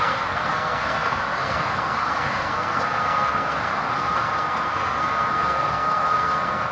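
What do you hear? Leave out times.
HO scale model coal train, its loaded hopper cars rolling along the track with a steady rolling noise and a high whine.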